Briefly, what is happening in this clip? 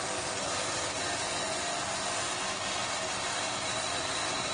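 Drive motors of a 3D-printed 1/144-scale radio-controlled model destroyer running at full throttle, a steady small-motor whir.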